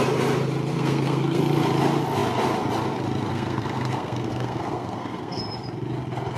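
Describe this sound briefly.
A vehicle engine running with a steady low hum, growing gradually fainter as it moves away.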